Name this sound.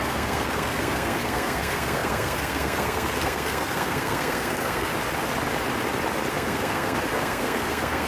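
rain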